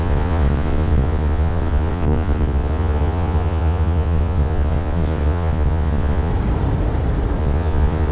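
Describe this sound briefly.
Steady low rumble of street traffic and road noise.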